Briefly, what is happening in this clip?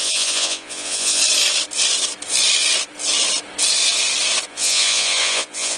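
Wood lathe turning a pear-wood blank while a hand-held turning tool cuts it: a hissing scrape broken by many short gaps as the tool is engaged and lifted, with the lathe's faint steady hum beneath. The wood is soft and loose and tears out in chips more than it cuts cleanly.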